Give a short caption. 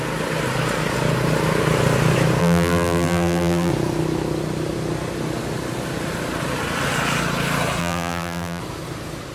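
A motor vehicle passing on the road.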